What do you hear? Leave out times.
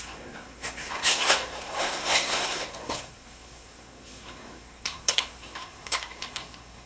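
Handling noise from a plastic toy steam locomotive and its tender being turned over in cotton-gloved hands: scattered light clicks and taps of plastic.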